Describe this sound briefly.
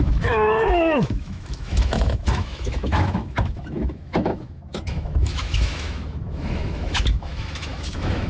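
Repeated knocks, bangs and thuds on a boat deck as a landing net holding a large lingcod is hauled aboard and handled.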